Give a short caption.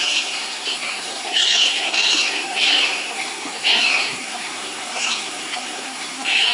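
Small birds chirping in woodland: many short, high, quickly sweeping chirps and calls, scattered and overlapping, over a faint steady hum.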